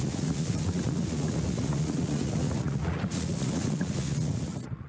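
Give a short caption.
Strong wind buffeting the microphone, with water rushing and spraying past a windsurf board sailing fast across choppy water. The noise stays steady throughout.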